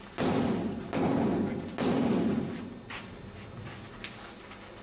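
Three sharp strikes landing on a handheld striking pad, each under a second apart and each ringing out in a large, echoing hall, followed by two faint taps.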